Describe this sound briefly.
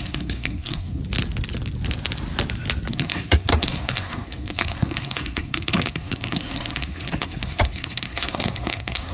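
Wood campfire of dry sticks crackling, with irregular sharp snaps and pops.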